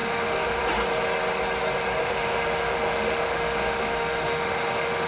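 Nomura NN32YB2 CNC Swiss-type lathe running: a steady machine whine of several held tones over a broad hum, with a single click about half a second in.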